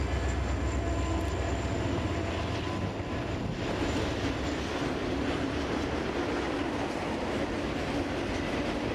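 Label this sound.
freight train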